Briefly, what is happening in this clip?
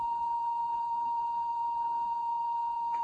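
Steady pure tone of about 1 kHz, the videotape line-up tone under the production slate at the head of a commercial master, played through a television's speaker.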